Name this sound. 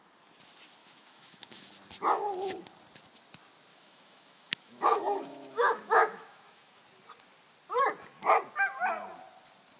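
dog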